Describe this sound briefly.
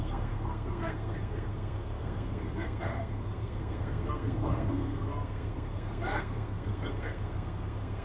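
Inside the cabin of a 2004 Neoplan AN459 articulated bus, its Caterpillar C9 diesel engine running at idle with a steady low hum. A few brief clicks and rattles come through the body.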